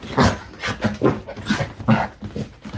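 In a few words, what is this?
dog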